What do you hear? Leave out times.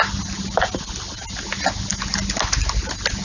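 Computer mouse clicking.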